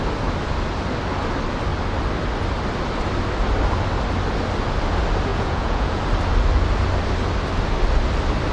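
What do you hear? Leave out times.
Wind buffeting the microphone in gusts over the rush of rough sea water below.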